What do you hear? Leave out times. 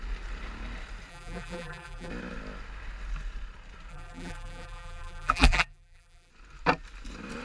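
Off-road motorcycle engine running while riding a trail, its pitch rising and falling with the throttle.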